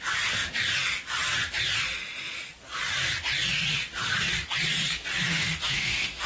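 2020 Panini Prizm baseball cards being thumbed through one by one, each card sliding across the next with a short rubbing swish, about two a second; the swishing stops at the very end.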